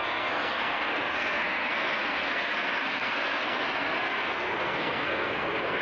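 Jet noise from the Canadian Snowbirds' CT-114 Tutor turbojet trainers flying overhead in a nine-ship formation: a loud, steady roar.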